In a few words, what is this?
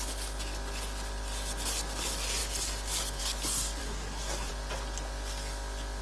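handling plants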